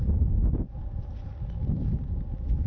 scary residential plaza, armory square